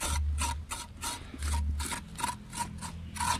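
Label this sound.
agave scraping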